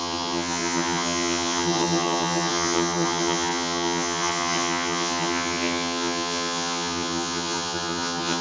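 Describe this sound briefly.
VST Shakti compact tractor's diesel engine running steadily while it drives a rotavator through the field.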